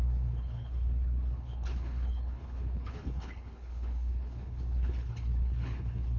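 A vehicle engine idling with a steady low drone, heard from inside the van. A few light knocks and clicks from handling the fittings come through over it.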